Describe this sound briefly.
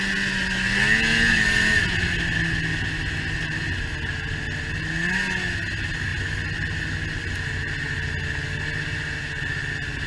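Snowmobile engine running under throttle, its pitch rising and falling as the rider speeds up and eases off, over a steady high whine.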